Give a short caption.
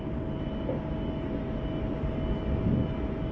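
Electric multiple-unit train running along the line: a steady rumble with a steady whine over it.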